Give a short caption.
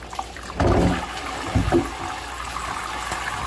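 Dishwashing by hand in a sink of soapy water with rubber gloves: water sloshing and dripping as ceramic mugs are lifted, turned and rubbed clean.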